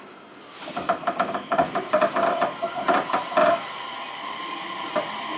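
Cabin of a stationary E231-series commuter train: a steady electrical hum from the car's equipment, broken from about half a second in to about three and a half seconds in by a rapid, irregular clatter of clicks with a ringing tone.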